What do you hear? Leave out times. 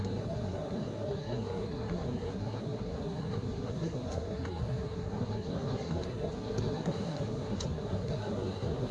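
Steady road and engine rumble inside a vehicle cruising at motorway speed, with a faint steady high tone above it.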